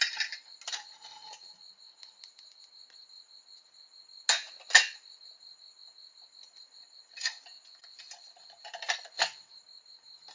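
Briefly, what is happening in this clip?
Clicks and metal clinks of a small metal-and-glass candle lantern being handled as a small LED stick light is fitted inside it, in scattered groups.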